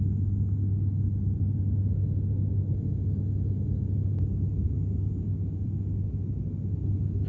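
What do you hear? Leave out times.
Steady low drone of a turboprop airliner's engines and propellers at cruise, heard inside the passenger cabin, with one strong unchanging low tone under the rumble.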